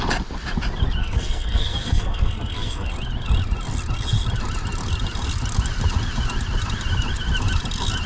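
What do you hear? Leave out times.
Spinning reel being cranked to wind a hooked fish in through the surf, its gears giving a steady high whir, over wind buffeting the microphone.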